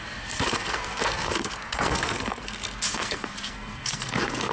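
Irregular knocks and clatter of junk being shifted and picked through in a dumpster, about a dozen sharp hits spread unevenly over a few seconds.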